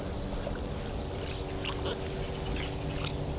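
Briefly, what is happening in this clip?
Steady low hum from the fishing boat, with faint scattered ticks and small water sounds while a hooked musky is played beside the boat on a baitcasting rod.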